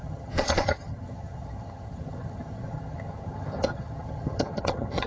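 Two sharp pops a fraction of a second apart about half a second in, typical of airsoft gun shots. From about three and a half seconds in comes a quickening run of irregular snaps and clicks over a low rumble.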